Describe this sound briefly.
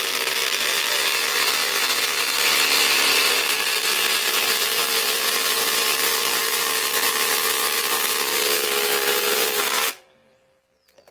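Two cordless impact drivers, a Ryobi and a DeWalt XR DCF845, both in high speed, hammering together as they drive 6-inch PowerLag screws into stacked timber.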